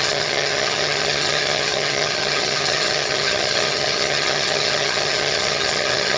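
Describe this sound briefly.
Airbrush spraying paint with a steady hiss of air, over the steady hum and rapid low pulsing of its small air compressor running.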